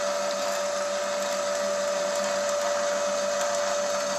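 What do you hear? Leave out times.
Small electric screw oil press running steadily as it presses almonds, its motor and screw giving a steady whine over a low hum.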